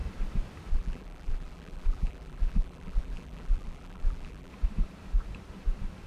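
Footsteps walking on a sandy dirt trail: a steady run of dull low thuds, two to three a second.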